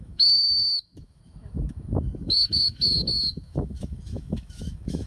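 Handler's dog whistle signalling to a swimming retriever: one long, loud, high blast, then about two seconds later three short blasts in quick succession.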